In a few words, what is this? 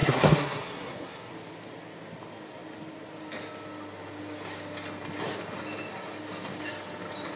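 excavator demolition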